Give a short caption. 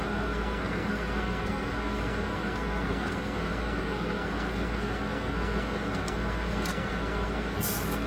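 Steady low hum and rumble, like a running fan or motor, with a few faint ticks now and then.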